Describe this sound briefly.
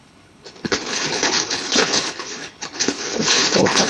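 A black plastic courier mailer bag crinkling and rustling as it is handled and cut open with scissors.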